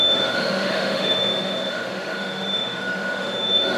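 Steady machine drone with several constant whining tones layered over it, unchanging throughout, like running machinery.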